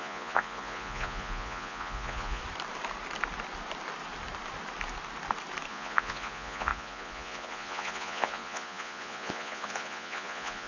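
Light rain shower: a steady hiss with many scattered raindrop ticks, and an occasional low rumble of wind on the microphone.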